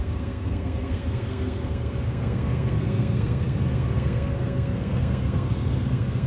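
Combine harvester running while harvesting corn, heard from inside the cab: a steady low rumble of engine and machinery, a little louder from about two and a half seconds in.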